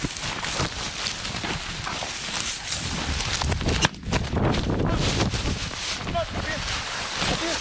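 Wind buffeting the microphone of a GoPro harnessed on a German shorthaired pointer, with dry grass swishing and scraping against the camera as the dog pushes through tall cover.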